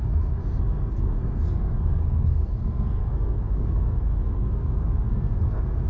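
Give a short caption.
Steady low road and engine rumble of a car driving along a motorway, heard inside the cabin, with voices talking now and then over it.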